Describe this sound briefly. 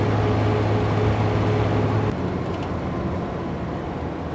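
Bus engine running with road noise, heard from inside the cabin of the moving bus.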